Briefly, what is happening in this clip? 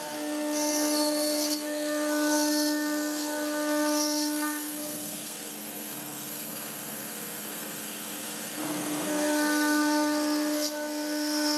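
Omni 2030 CNC router spindle running at a steady high whine while its bit mills a pocket into an aluminum sheet, with a hissing cutting noise that comes and goes as the bit moves.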